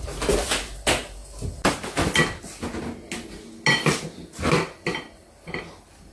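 A child's fork and knife clinking and scraping on a plate, a string of separate sharp clinks, some with a brief ring, loudest about four to five seconds in.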